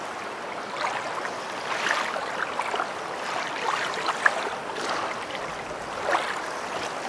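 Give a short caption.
Small lake waves lapping.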